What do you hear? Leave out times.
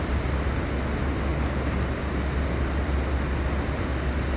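Steady low rumble with an even hiss over it: unbroken outdoor background noise with no single event standing out.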